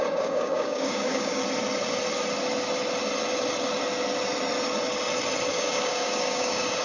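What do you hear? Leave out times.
A couple of sharp clicks.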